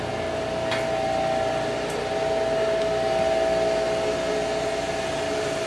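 Steady mechanical whir with a constant whine from boiler-room machinery running, with two faint ticks about one and two seconds in.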